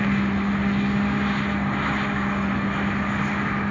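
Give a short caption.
Claas Jaguar 870 self-propelled forage harvester at work, picking up and chopping grass and blowing it into a trailer.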